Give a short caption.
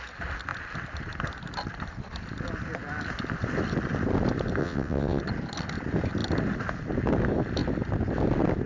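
Mountain bike rattling and clattering over a rough, rocky trail.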